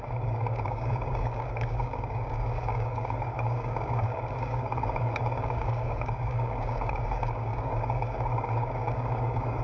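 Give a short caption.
Steady wind and road rumble picked up by a handlebar-mounted GoPro Hero 4 on a bicycle riding along a wet road: a loud, even low rumble with no breaks.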